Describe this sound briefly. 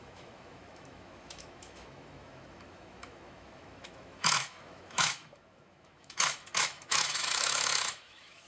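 Small metal engine parts and hand tools being handled during a fuel-line change on a 49cc engine.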